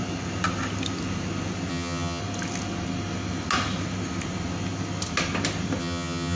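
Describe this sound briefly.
Metal ladle knocking and scraping against a stainless steel cooking pot as soup is ladled out: a few scattered light clinks.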